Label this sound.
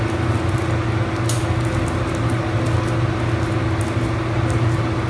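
hum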